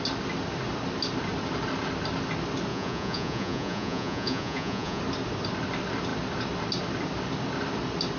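Motorcycle front wheel with a GSXR brake rotor turned by hand on its axle, giving a light tick roughly once a second over a steady low hum.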